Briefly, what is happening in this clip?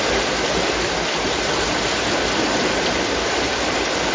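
Water from the buckets of a wooden water-lifting wheel pours and splashes steadily, a constant rushing with no pauses.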